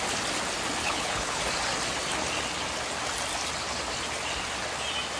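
Steady rush of water in a rainstorm: rain coming down onto running water.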